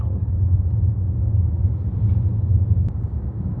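Steady low rumble of a car being driven on a city street, heard from inside the cabin.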